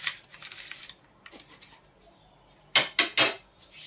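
Paper food wrapping rustling and crinkling under hands handling a cut roti, with three short, loud crackles about three seconds in.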